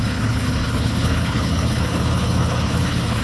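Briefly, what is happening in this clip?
Harley-Davidson Road Glide CVO's V-twin engine running at a steady fast idle near 2000 rpm, clutch slipped in its friction zone against the rear brake to creep along at walking pace.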